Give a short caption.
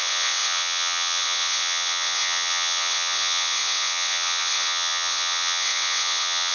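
Large sawmill band saw ripping a thick wooden slab lengthwise: the blade cutting through the wood makes a steady, loud hiss.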